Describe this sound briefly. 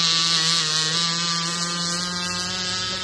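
Aeromarine H45 RC gas boat's custom-modified gas engine running flat out, a loud buzzing whine.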